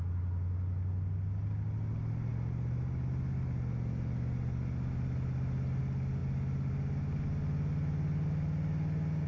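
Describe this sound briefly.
5.2 Magnum V8 accelerating under way, its pitch rising.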